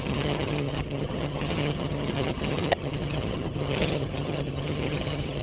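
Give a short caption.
Wind buffeting a helmet-mounted GoPro mixed with the rattle of a downhill mountain bike over a rough dirt and rock trail: a loud, steady rush with frequent small knocks.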